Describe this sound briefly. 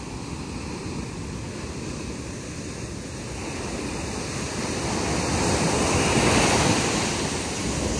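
Small ocean waves breaking at the shoreline and washing up a sandy beach.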